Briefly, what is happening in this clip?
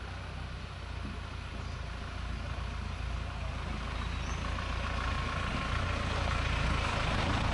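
Mahindra Thar's engine running as the 4x4 is driven along a rough, muddy forest track.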